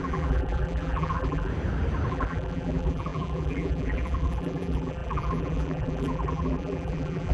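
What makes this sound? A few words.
bird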